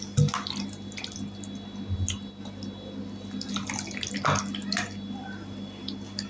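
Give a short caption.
Spatula stirring chicken pieces in a thick yogurt marinade in a glass bowl: faint wet squelching with a few short sharp clicks.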